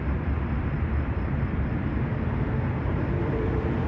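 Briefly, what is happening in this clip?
Steady outdoor road-traffic noise.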